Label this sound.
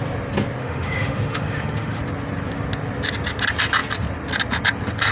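sandpaper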